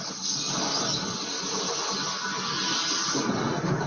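A steady hissing rush of noise. It swells about half a second in and eases off after about three and a half seconds.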